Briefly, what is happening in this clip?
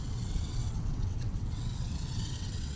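Small electric motor and gears of a Tamiya Dual Rider RC trike whining, rising and falling in pitch again and again as it speeds up and slows. Under it runs a steady low rumble.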